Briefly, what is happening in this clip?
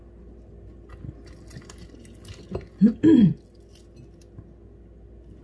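Hands pulling apart roast chicken over a ceramic plate: scattered light clicks and clinks against the plate, with soft tearing sounds here and there.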